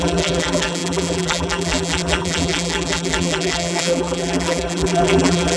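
Metal spatula clicking and scraping rapidly and irregularly against a large flat iron griddle as diced beef liver is stirred and chopped in oil, with a frying sizzle underneath.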